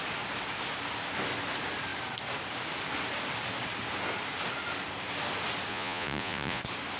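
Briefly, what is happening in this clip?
Hailstorm: hail and rain falling hard and steadily on a street, a dense, even patter with no let-up.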